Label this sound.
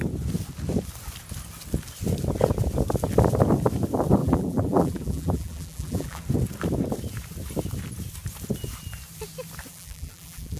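footsteps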